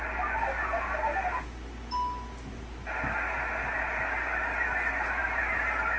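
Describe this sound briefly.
VARA HF modem data signal over an HF radio during a Winlink connection: a dense, hissy band of warbling tones filling the voice passband.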